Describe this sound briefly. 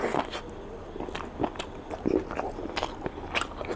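Close-up mouth sounds of a person biting into a curry-coated chicken drumstick and chewing it with rice: a quick run of sharp wet clicks and crunches.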